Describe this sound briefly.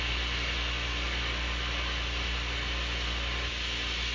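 Sandblasting from a homemade pressure-pot blaster inside a blast cabinet.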